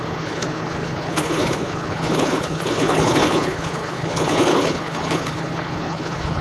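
Domestic sewing machine stitching through layered cotton fabric in short runs, loudest between about one and a half and four and a half seconds in, over a steady low hum.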